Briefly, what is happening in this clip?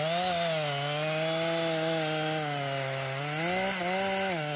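Stihl MS 660 two-stroke chainsaw at full throttle cutting through a standing tree's trunk. The engine pitch sags repeatedly under the load of the cut and picks back up.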